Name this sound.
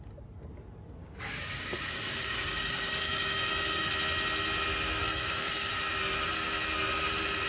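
rotary hammer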